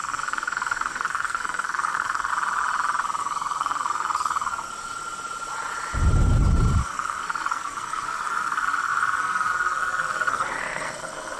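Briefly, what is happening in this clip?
Chorus of frogs and tree frogs calling together: steady overlapping trills, with a lower call coming and going underneath and thin high tones above.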